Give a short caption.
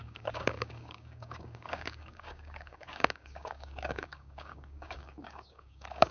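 Kangal dog gnawing on a raw skinned leg bone, with irregular sharp crunches and cracks of teeth on bone and meat throughout.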